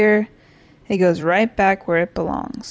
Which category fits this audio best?
Speech > Solo speech